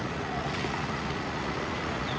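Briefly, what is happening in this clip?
Forest ambience.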